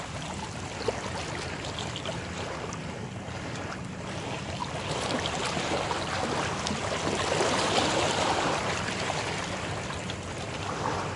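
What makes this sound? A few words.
waves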